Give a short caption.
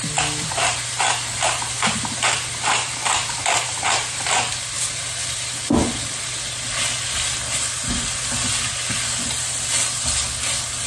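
Diced onion and carrots sizzling gently in fat in a stainless steel saucepan while a spoon stirs them.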